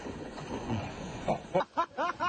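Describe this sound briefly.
Seals calling with low, throaty barks and growls.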